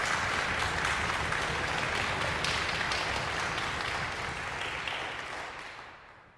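Audience applause, steady for about six seconds, then dying away near the end.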